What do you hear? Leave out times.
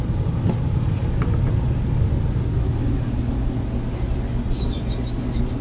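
Indoor HVAC air handler running: a steady low hum and rush of its blower.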